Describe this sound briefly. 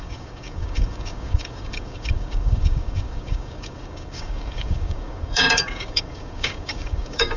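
Metal hand tools clicking and clinking against the engine's brackets as the lock nut on the AC compressor is tightened.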